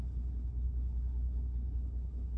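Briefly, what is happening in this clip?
Steady low rumble of the fishing boat's engine running at idle.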